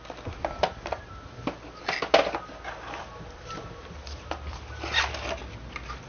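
Cardboard packaging and paper leaflets handled by hand: scattered light taps and clicks, with brief rustles about two seconds in and again about five seconds in.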